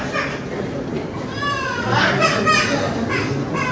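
Indistinct chatter of museum visitors, with a high-pitched voice, likely a child's, rising above it several times.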